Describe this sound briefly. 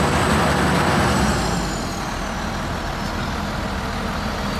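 Shantui crawler bulldozer's diesel engine running under load as it pushes sand.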